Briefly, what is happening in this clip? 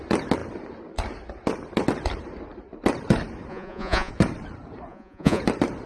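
Aerial firework shells bursting overhead.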